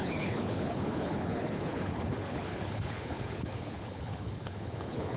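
Big sea waves breaking on a pebble beach, a steady rushing wash of surf, with two short knocks about two and a half and three and a half seconds in.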